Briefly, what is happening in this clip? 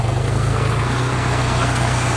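Diesel truck engines running steadily, their low note shifting abruptly several times.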